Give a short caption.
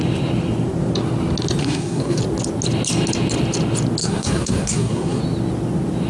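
Threaded studs being spun in by hand into the tapped holes in the bottom of a rack and pinion pneumatic actuator: runs of small, quick metallic clicks and ticks.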